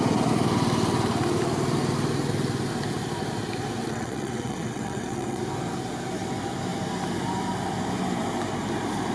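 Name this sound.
engine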